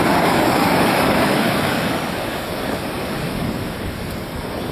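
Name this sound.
surf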